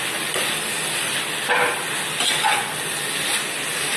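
Diced potato and capsicum sizzling steadily in a non-stick frying pan while a metal perforated spatula stirs them. The spatula scrapes and knocks against the pan a few times, loudest about one and a half seconds in.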